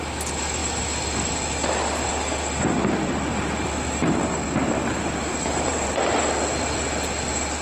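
A train running on the rails: a steady rumble over a low hum, with several louder thumps between about two and a half and six and a half seconds in.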